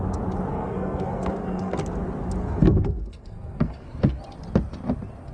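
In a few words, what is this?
motor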